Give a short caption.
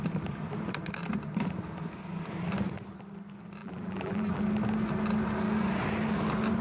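Wind rushing over a bicycle-mounted camera's microphone as the bike rides along, with frequent rattles and clicks from the bike and mount.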